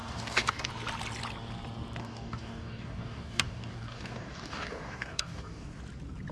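Kayak paddle strokes: the blade splashing into the water and dripping, with a splash at the start, over a steady low rumble of wind on the microphone.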